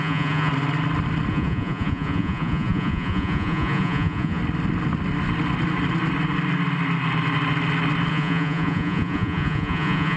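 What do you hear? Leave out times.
Gaui 500X quadcopter's electric motors and propellers, heard from a camera on board: a steady, loud buzzing hum whose pitch shifts slightly as the throttle changes.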